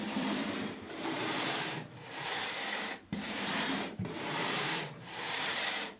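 Wooden planchette scraping across a Ouija board as it is pushed around in repeated strokes. There are about six rasping swells, roughly one a second, each broken off by a brief pause as the planchette changes direction.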